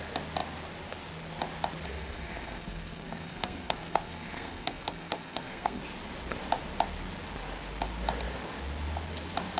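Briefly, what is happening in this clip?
Small push buttons on a homemade MP3 player's keypad clicking as they are pressed.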